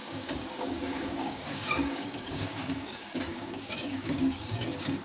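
Steel ladle stirring hot sugar syrup in an aluminium kadhai, with scattered light clinks and scrapes of the ladle against the pan over a steady hiss.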